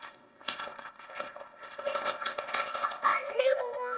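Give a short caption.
Foil blind bag being torn open and crinkled by hand: a rapid run of crackles and rustles.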